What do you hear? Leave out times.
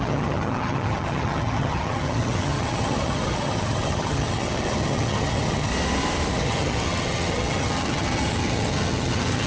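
Subaru Legacy 2.5GT's turbocharged 2.5-litre flat-four running at low speed, heard at the twin exhaust tailpipes.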